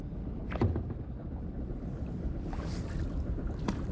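Water lapping against a kayak hull, with a low wind rumble on the microphone. Two light knocks, about a second in and near the end.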